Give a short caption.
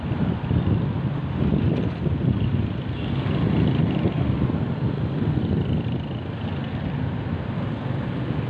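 Wind buffeting the microphone and street traffic noise while riding along a road.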